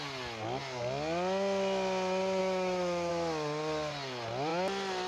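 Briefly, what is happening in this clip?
Gas chainsaw running at high revs while carving into a log, its engine note dipping each time the chain bites into the wood and climbing back as it clears, over and over.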